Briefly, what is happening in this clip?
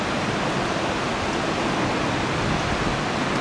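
Steady, even rush of surf breaking along a long beach.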